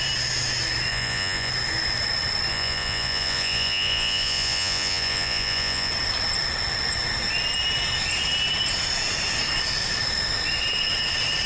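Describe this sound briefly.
Forest insects at night: a steady high-pitched insect drone.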